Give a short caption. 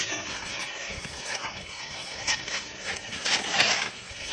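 Skis scraping and hissing over packed snow on a downhill run, in uneven surges, with wind buffeting the microphone.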